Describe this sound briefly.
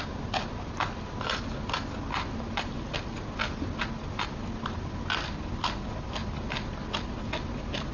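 Close-up crunching and chewing of raw jengkol: sharp, irregular crisp bites come in clusters, with softer chewing in between.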